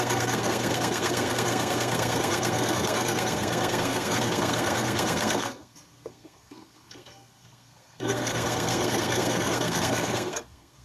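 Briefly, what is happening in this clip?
Electric sewing machine running at a steady speed, sewing a zigzag stitch through a sheet of paper.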